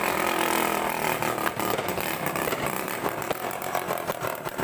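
Steady din of firecrackers with many small scattered pops.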